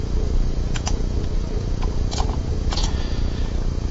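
A few light computer mouse clicks, coming in close pairs, over a faint steady low hum.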